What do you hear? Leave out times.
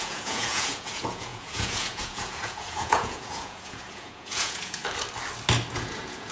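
Hands handling a foam box insert and a clear plastic sheet: soft rustling and scraping with a few light knocks scattered through.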